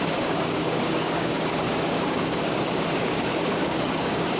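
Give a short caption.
Steady, loud machinery noise of a tanker's engine room: a constant drone with a low hum, unchanging throughout.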